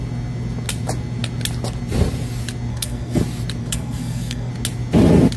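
An aerosol can sprayed in short hissing bursts onto burning sneakers, the loudest burst near the end as the flame flares up, with scattered light clicks and a steady low hum underneath.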